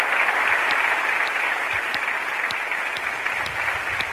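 Audience applauding: a dense, even clapping with a few separate claps standing out, easing off slightly.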